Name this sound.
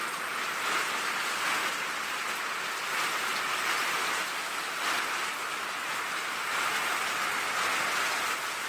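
rain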